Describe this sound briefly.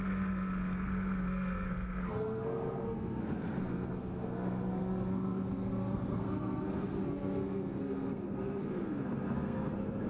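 Motorcycle engines running at road speed, a steady engine drone over low wind rumble, with rising and falling revs.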